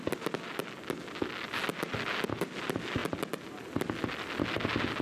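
Fireworks display: a dense, irregular volley of sharp bangs and pops from exploding shells, several a second, over a steady hiss.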